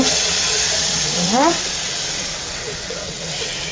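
Crepe batter sizzling as it is poured into a hot, oiled frying pan: a loud hiss that starts at once and slowly fades. A brief rising vocal sound from the cook comes about one and a half seconds in.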